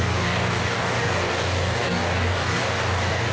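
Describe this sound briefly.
Loram rail grinder passing at work: the steady grinding of its rotating stones on the rail over the low drone of its diesel engines.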